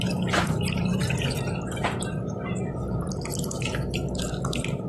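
Coconut milk trickling and dripping from a cloth strainer into a frying pan of duck adobo, heard as faint, irregular drips over a low, steady hum.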